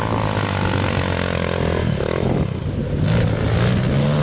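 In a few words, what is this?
dirt bike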